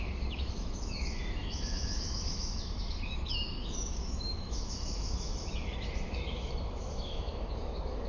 Wik, Kiel, Deutschland - Forest near city
Evening in the forest on the outskirts of Kiel: many birds, a helicopter, one barking dog, some very distant cars, some low frequency rumbling from ships on the nearby Kiel Canal and the omnipresent buzzing of the city and the traffic.
Zoom F4 recorder, two DPA 4060 as stereo couple
Kiel, Germany